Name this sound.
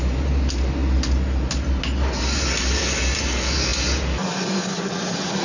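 hammer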